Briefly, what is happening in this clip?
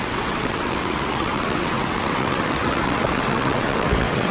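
Steady rush of a stream's flowing water below a waterfall, an even hiss with no breaks.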